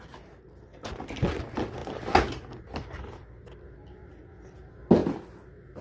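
Handling noise from a cardboard box and the phone being fumbled: scattered scrapes and light knocks, with one sharp knock about five seconds in.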